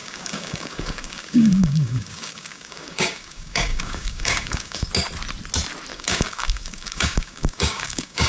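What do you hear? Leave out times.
A blade chopping into a wooden pole.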